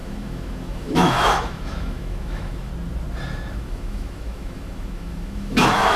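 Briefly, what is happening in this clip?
A man breathing hard while doing slow-tempo push-ups.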